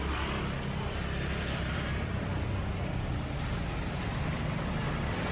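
Steady street background noise: a continuous low rumble with hiss, typical of traffic beside a street-food stall.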